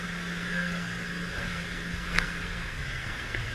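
Motorboat engine running steadily under wind and water noise, its note dropping lower about two and a half seconds in. A brief click about two seconds in.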